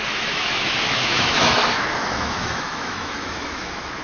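Six die-cast Hot Wheels cars rolling down a six-lane orange plastic drag track in a race heat: a steady rushing noise that swells, peaks about one and a half seconds in, then eases off.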